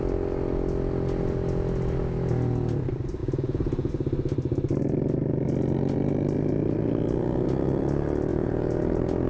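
BMW G310 RR's single-cylinder engine running under the rider as the motorcycle is ridden. About three seconds in the note drops and turns into a pulsing beat, then it climbs steadily in pitch over the last five seconds.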